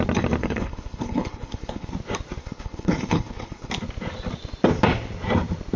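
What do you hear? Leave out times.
Knife blade cutting into hard beech wood: a series of sharp knocks and chops.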